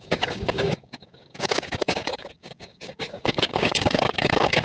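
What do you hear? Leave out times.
Irregular knocks, scuffs and footfalls of a person exercising on a concrete floor.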